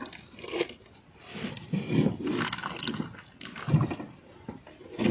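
A person chewing and crunching cooked river shrimp, shells and all, in irregular bouts with short pauses between.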